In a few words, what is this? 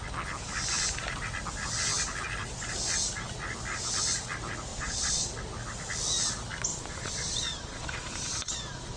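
duck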